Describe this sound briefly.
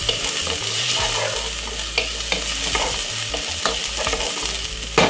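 Sliced white onion and chopped garlic sizzling in oil in a pot while being stirred with a wooden spoon.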